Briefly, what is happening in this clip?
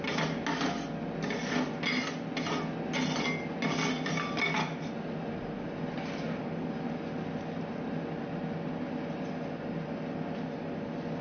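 Steady hum of an ice cream roll machine's refrigeration unit running.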